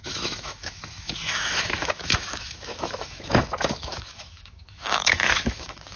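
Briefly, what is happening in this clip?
Pages of a paper instruction booklet being turned and flipped by hand: irregular rustles and flaps of paper, with a few sharper snaps among them.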